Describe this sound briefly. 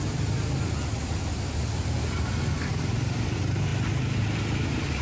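Steady noise of a busy city street: traffic running past under a general hubbub.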